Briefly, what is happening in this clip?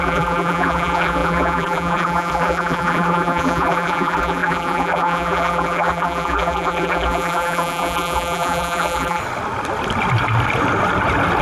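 Underwater scuba-dive ambience.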